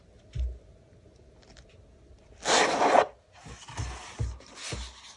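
A hardcover book being slid out of its cardboard slipcase: a loud scraping rasp about three seconds in, lasting about half a second, then softer sliding rubs. A couple of small taps come before it.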